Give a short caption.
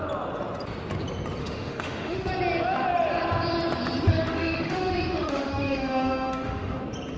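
Men's doubles badminton rally on a wooden court: repeated sharp racket strikes on the shuttlecock and footfalls, with sneakers squeaking on the floor and players' voices, echoing in a large gym hall.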